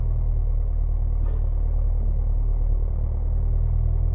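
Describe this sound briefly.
Cessna 172's piston engine and propeller heard from inside the cockpit, running at low power on the runway.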